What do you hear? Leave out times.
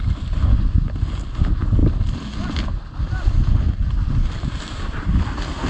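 Wind buffeting the microphone in gusts, over the rustle of dry cattails and tall grass brushing against a hunter walking through them.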